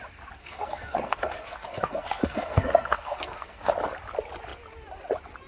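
Shallow muddy water splashing as a child's hands and feet churn through it, in an irregular run of splashes that is loudest around the middle.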